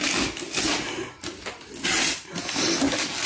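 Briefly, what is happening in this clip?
Wrapping paper being torn and crinkled in irregular rustling bursts.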